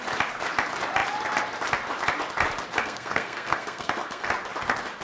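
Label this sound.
applause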